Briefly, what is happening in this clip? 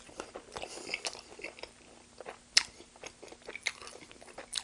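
Close-up eating sounds: a person biting and chewing a homemade KFC-style chicken twister wrap, with wet mouth noises and many irregular sharp clicks and smacks.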